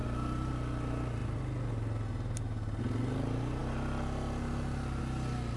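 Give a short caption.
Small off-road vehicle engine running at low, slightly varying speed while it is ridden slowly along a dirt track.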